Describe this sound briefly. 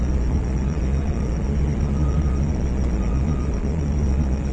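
An engine idling: a steady low drone.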